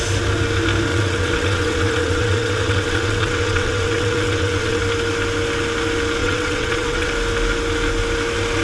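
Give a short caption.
Baxi Main Eco 30 combi boiler starting up: a few clicks.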